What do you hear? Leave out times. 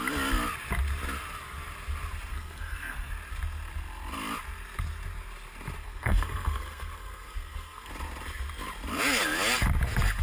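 2004 Kawasaki KX250's single-cylinder two-stroke engine revving up and easing off over and over as the dirt bike is ridden over a trail, with a steady low wind rumble on the helmet-camera microphone and a few knocks from bumps.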